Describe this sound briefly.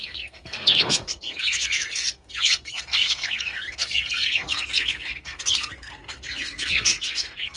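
A group of budgerigars chattering and warbling: rapid high chirps in long bursts with short pauses.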